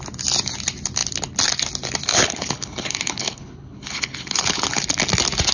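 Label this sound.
card pack wrapper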